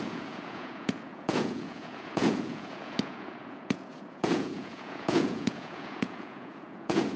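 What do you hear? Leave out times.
PC9530 'KPSS' fireworks battery, a 100-shot 1.5-inch consumer cake, firing.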